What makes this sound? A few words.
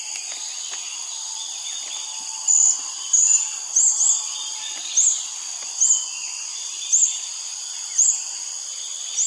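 parrot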